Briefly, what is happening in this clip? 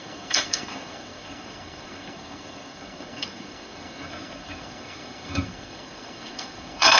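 Hand screwdriver backing old metal screws out of a wooden chair rail.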